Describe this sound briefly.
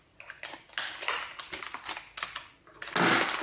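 Irregular crinkling, rustling and knocking as a potted houseplant in its small pot is handled.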